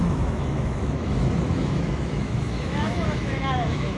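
Steady low rumble of street traffic and engines, with a distant voice heard near the end.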